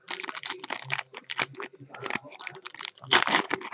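Foil trading-card pack wrapper being crinkled in the hands and torn open, a run of quick crackles that grows louder near the end.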